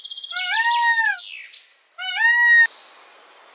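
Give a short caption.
Peacock giving about four loud wailing calls, each rising and falling in pitch.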